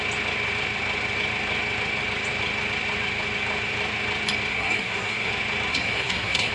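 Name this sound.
tractor engine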